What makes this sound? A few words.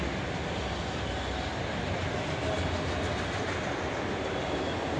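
freight train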